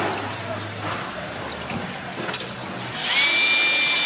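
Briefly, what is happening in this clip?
Electric drill fitted with a paddle mixer whining as it stirs frying batter in a plastic bucket.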